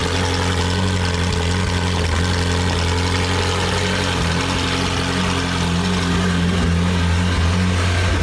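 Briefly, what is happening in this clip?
Ferrari 458 Spider's flat-plane-crank V8, just started, idling steadily through its stock exhaust.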